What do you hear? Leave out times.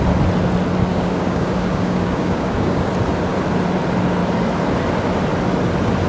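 The Bow River in flood: fast, high floodwater rushing past in a steady, unbroken wash of noise. A constant low hum runs underneath.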